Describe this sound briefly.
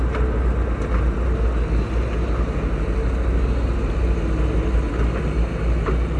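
Diesel engines of Caterpillar hydraulic excavators running steadily under load while digging rocky soil. A few sharp knocks come from the buckets against rock.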